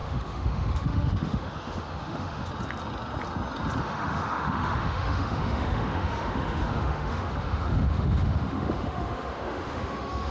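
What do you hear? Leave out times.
Wind buffeting a phone microphone in low rumbling gusts over steady outdoor background noise.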